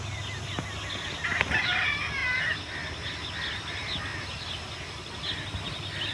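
Birds chirping and calling, many short repeated chirps, with a louder burst of calls about one and a half seconds in, over a steady low hum.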